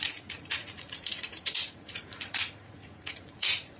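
Hard plastic parts of an Optimus Prime transforming toy clicking and knocking as it is handled and folded. There is a series of short, sharp clicks, about two a second, and the loudest comes a little past three and a half seconds in.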